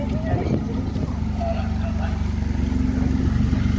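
DeLorean DMC-12's PRV V6 engine running steadily at low revs as the car rolls slowly past, growing a little louder toward the end.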